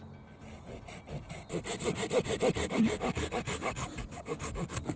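Hand pruning saw cutting through a wooden branch fork, quick back-and-forth strokes about five a second, starting about a second in and stopping abruptly just before the end.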